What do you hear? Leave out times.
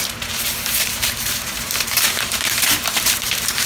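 Packaging being handled and opened by hand: irregular crinkling and crackling.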